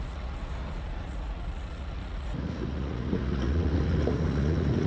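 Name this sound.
4WD engine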